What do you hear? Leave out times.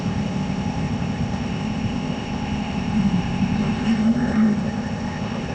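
Bionaire fan-forced space heater's scroll-cage blower, driven by a small C-frame motor, running steadily on high speed with a whine over a low hum.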